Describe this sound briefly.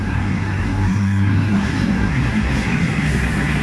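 Road traffic: cars running and passing close by, a steady mix of engine hum and tyre noise.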